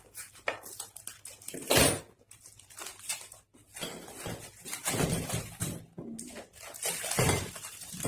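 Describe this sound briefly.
Plastic Oreo biscuit packets being crinkled and torn open by hand: irregular rustling and crackling bursts.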